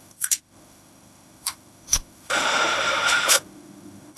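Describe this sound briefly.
Close-up handling sounds of liquid foundation.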